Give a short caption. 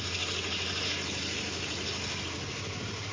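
Tezgam Express passenger train running along the track, heard from an open coach doorway: a steady low rumble of the train and its wheels on the rails.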